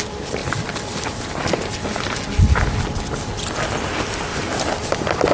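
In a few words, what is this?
footsteps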